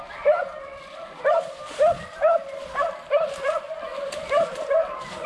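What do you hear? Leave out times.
Beagles baying on a rabbit's trail.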